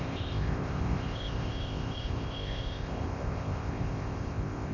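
Steady low rumble of outdoor background noise, with a short broken run of faint, high-pitched beeps from about half a second to two and a half seconds in.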